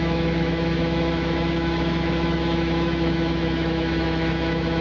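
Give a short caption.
Airboat's engine and air propeller running steadily with the boat under way: a loud, even drone with a strong, unchanging hum.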